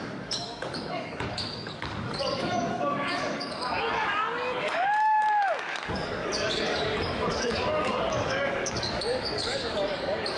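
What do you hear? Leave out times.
Indoor basketball game sound in a gym: spectators' voices and calls, and a basketball bouncing on the hardwood court. The sound breaks off and changes abruptly several times as one game clip cuts to the next.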